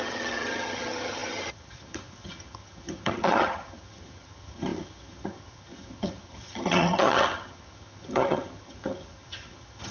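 Red fox moving about on a wooden floor and blanket by a window sill: scattered light knocks and scuffs, with two louder bumps, one about a third of the way in and one about two thirds in.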